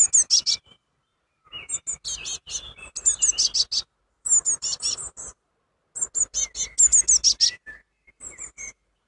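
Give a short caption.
Blue tit chicks calling from the nest box.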